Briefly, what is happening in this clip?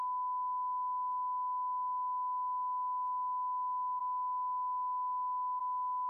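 Steady 1 kHz reference test tone sent with SMPTE colour bars: the line-up signal a TV station transmits after signing off.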